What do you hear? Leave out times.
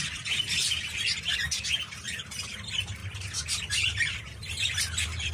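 16-year-old male budgerigar warbling and chattering almost without pause, a dense run of quick high chirps mixed with squawky notes.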